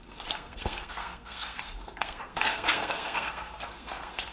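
Handwritten paper cards being handled and swapped: an irregular run of short rustles and light knocks.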